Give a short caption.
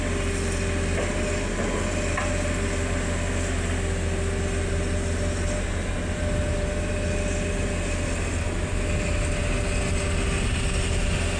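Diesel engines of two crawler excavators, a Hitachi ZX200 and a long-reach Volvo EC210B, running steadily with a whine over the low hum.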